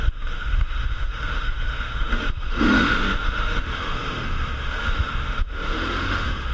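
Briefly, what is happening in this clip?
Enduro motorcycle engine running as it is ridden through scrub, revving up in bursts several times, heard close up from the bike. Brush and branches scrape against the bike, and parts clatter over the rough ground.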